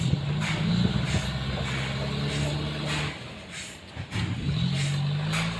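Forklift engine working under load while carrying a large log: it runs steadily, eases off a little past halfway, then revs back up and holds.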